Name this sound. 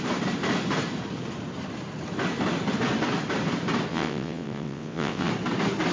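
freight train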